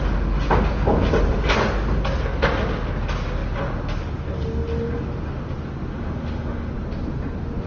berlin: ziegrastraße - A100 - bauabschnitt 16 / federal motorway 100 - construction section 16: treatment company to manage secondary raw materials
excavator with clamshell attachment sorting scrap
the motorway will pass the east side of this territory
the federal motorway 100 connects now the districts berlin mitte, charlottenburg-wilmersdorf, tempelhof-schöneberg and neukölln. the new section 16 shall link interchange neukölln with treptow and later with friedrichshain (section 17). the widening began in 2013 (originally planned for 2011) and shall be finished in 2017.
january 2014